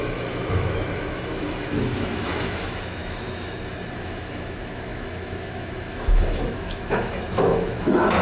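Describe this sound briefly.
2007 ThyssenKrupp hydraulic elevator travelling down one floor, a steady low hum from the hydraulics and the car's ride, nice and quiet.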